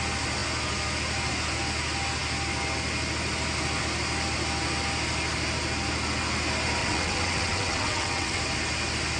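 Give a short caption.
Large industrial band sawmill running steadily as a log is fed through the band blade on its carriage. It is a loud, unchanging mechanical drone with several constant tones over a continuous rush of cutting noise.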